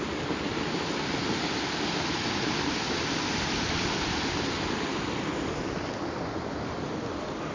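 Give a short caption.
Water pouring over a small stone weir on a stream.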